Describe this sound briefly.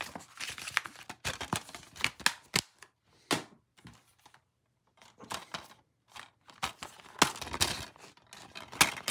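Plastic DVD cases being handled and stacked, clacking against each other, with the rustle of a paper insert. The sounds come in irregular bursts of clicks and rustling, with short pauses between.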